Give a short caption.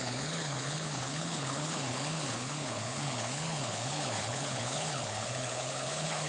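Turbocharged International Harvester diesel pulling tractor at full throttle under load, dragging a weight sled.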